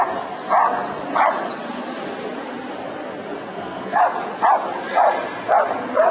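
A dog barking repeatedly, about two barks a second: three barks, a pause of a little over two seconds, then a run of about six more.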